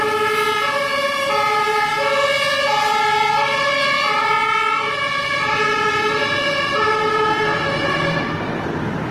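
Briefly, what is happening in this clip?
German two-tone fire-engine siren (Martinshorn) alternating steadily between a high and a low note.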